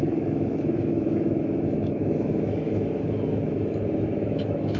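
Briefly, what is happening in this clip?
A boat motor running steadily.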